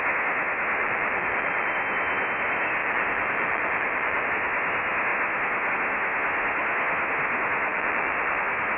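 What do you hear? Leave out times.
French Navy STANAG 4285 HF data transmission demodulated in upper sideband on a software-defined radio: an unbroken, steady hiss-like rush of modem signal with a sharp top edge. This is the 2400-baud PSK modem carrying a repeating test message.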